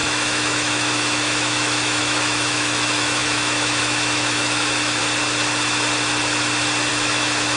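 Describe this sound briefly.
Hair dryer running continuously: a steady rush of blown air with a constant motor hum and a thin high whine.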